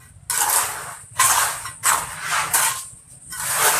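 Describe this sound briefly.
Steel trowel scraping over fresh cement as a concrete floor is smoothed: about seven rasping strokes in quick succession, each starting sharply and fading.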